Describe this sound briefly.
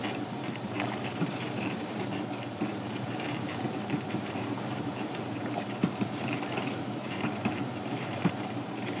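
Vintage Sears Kenmore belt-drive top-loading washing machine agitating: a steady motor hum with rhythmic swishing and sloshing of water and clothes. Its narrow drive belt is slipping, which holds the agitator back from full speed.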